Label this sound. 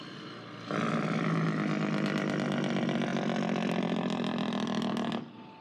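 jake brake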